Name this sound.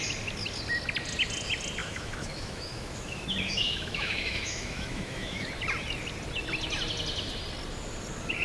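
bird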